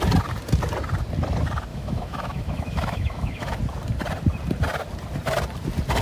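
Hoofbeats of a cantering horse, a continuous run of footfalls.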